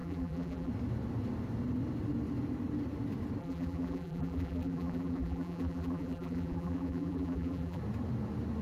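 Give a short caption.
Transit bus heard from inside the cabin at freeway speed: a steady low engine drone and road rumble.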